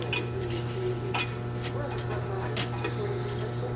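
A few sharp, irregularly spaced metal clicks and taps as an intake manifold and gasket are worked into place on a Detroit Diesel Series 60 engine, over a steady low hum.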